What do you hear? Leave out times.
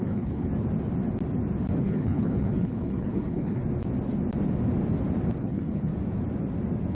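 Steady in-flight cabin noise of an Airbus A350-900 airliner, a deep rumble of engines and airflow.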